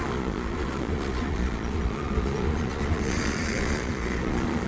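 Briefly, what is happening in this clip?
Freight train rolling past.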